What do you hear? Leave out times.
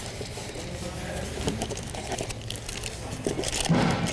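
Plastic zip-lock bags and a cardboard box being handled.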